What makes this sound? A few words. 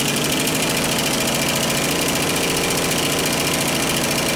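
small engine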